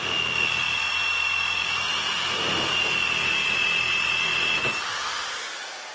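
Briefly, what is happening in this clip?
Electric drill boring a taper-pin hole through a gear lever handle and shaft.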